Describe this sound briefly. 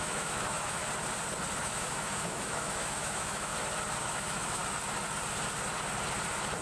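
Engine-driven corn sheller running steadily at full speed, a continuous loud mechanical rattle and whir as dried corn cobs are fed into its hopper and stripped of their kernels.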